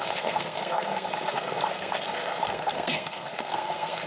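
Pan of fish simmering on the stove, bubbling steadily with small crackles, and one sharp clack about three seconds in.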